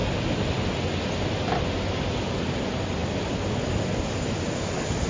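Steady outdoor background hiss, like light wind and rustling, with a thin, steady high-pitched tone above it.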